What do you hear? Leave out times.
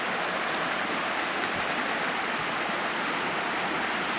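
Shallow river water running steadily over a riffle, an even rushing noise that does not change.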